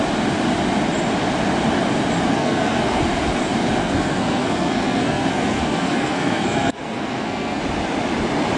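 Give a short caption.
Steady noise of ocean surf breaking and washing.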